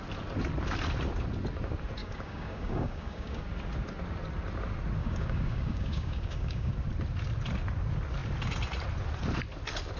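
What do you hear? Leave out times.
Wind rumbling on the handlebar action camera's microphone as a mountain e-bike rides a dirt singletrack, with scattered sharp knocks and rattles as the bike jolts over roots and rocks.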